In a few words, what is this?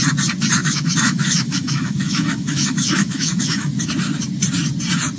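pencil on paper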